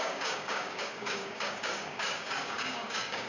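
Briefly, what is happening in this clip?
Cleaver chopping on a chopping block.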